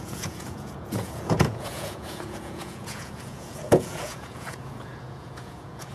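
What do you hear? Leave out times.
Bola Professional electric two-wheel cricket bowling machine running, its motors giving a steady low hum.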